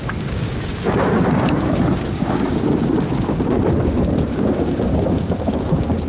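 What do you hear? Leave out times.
Heavy rain falling and pattering into standing water.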